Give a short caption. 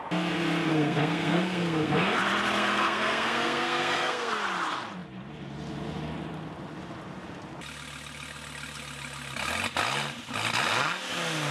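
2013 SRT Viper's 8.4-litre V10 running hard with rising and falling pitch.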